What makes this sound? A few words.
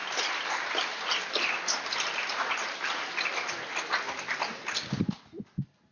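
audience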